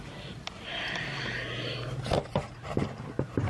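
Handling noise of a handheld camera being moved: soft rustling, then a quick run of sharp knocks and taps in the second half, the first one the loudest.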